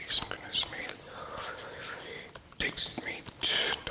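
Soft, near-whispered muttering from a man, with a few laptop keyboard clicks as a terminal command is typed.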